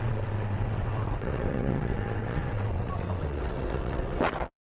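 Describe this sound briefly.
Sportbike engine running under way, with wind rushing over the helmet-camera microphone.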